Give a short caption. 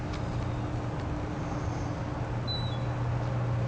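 Steady low motor rumble with a faint steady hum under it, and a few brief, faint high chirps.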